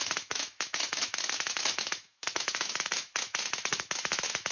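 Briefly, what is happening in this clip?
A row of small ground fireworks going off.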